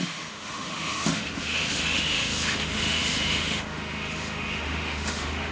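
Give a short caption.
Steam hissing loudly from the open cylinder drain cocks of GWR 2800 Class 2-8-0 locomotive no. 2807 as it gets under way, in long stretches.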